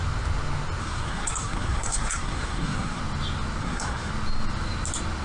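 Computer mouse buttons clicking a few times, some clicks in quick pairs, over a faint low hum.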